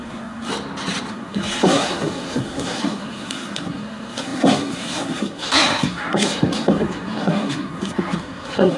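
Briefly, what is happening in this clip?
Baking pan being greased by hand: fingers rubbing fat around the pan, with irregular light knocks and clicks as the pan is handled and shifted on a wooden table.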